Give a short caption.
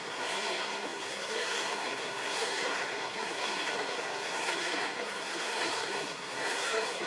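Diesel-hauled freight train passing close by.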